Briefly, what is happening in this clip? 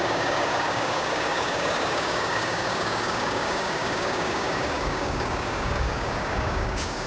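Engines of a slow line of heavy trucks and vehicles running as they pass close by, a steady dense rumble.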